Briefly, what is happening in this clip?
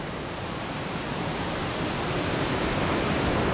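Steady rushing of Amicalola Falls' cascading water.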